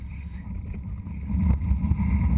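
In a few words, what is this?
road rumble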